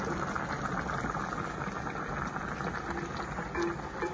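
Pot of bottle gourd chunks and fish in water boiling on a portable gas stove, bubbling steadily while a wooden spoon stirs it.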